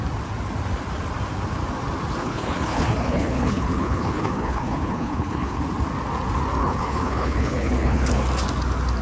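Road traffic: cars driving past on the street, their tyre and engine noise swelling and fading twice.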